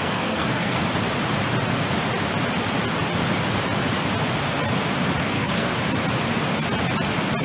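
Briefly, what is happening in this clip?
Water rushing steadily as a continuous, even hiss.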